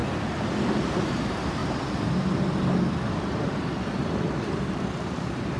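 Steady low rumble of a Boeing 737-800's CFM56-7B jet engines as the airliner flies over at altitude.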